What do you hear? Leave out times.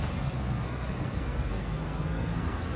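City road traffic: car and bus engines running and passing.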